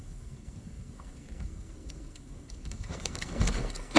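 Wind rumbling on the microphone over a small boat at sea. About three seconds in comes a burst of loud splashes and knocks as a ling is hauled out of the water over the boat's side.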